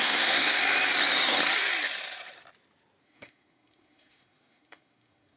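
Cordless brushless mini chainsaw cutting through a branch: the motor's whine shifts in pitch as the chain bites, then the saw is released and winds down about two seconds in. A few light knocks follow.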